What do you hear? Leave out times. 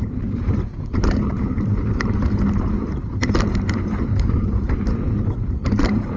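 Steady low rumble with many sharp, irregular rattles and knocks from a bike riding over a rough, loose-rock trail.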